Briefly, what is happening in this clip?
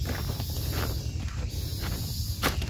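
Footsteps on dry ground, irregular and unhurried, with a steady high insect drone in the background.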